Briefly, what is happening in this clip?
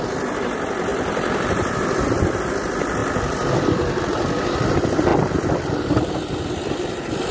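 Backhoe loader's diesel engine running as the rear bucket digs into rocky ground, with scattered knocks from stones and the bucket.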